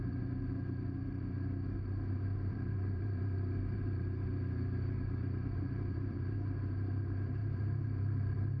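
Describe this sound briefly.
1998 Triumph Sprint 900's three-cylinder engine running at a steady cruise under the rider.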